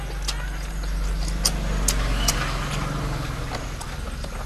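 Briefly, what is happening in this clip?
Close-up chewing of sticky caramelized pork skin and rice, with wet lip smacks and mouth clicks scattered throughout.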